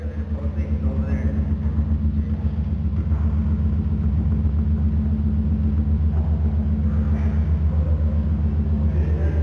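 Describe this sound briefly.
Low bass drone from a subwoofer built into a sculptural coffee table, sounding through its ceramic vessel.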